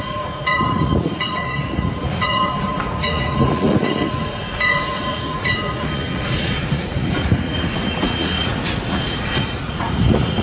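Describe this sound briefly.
Steam locomotive's chime whistle blowing the road-crossing signal: a long blast, a short one and a longer one as it reaches the grade crossing. After the whistle stops, the train runs past with exhaust chuffs and the clatter of its wheels on the rails.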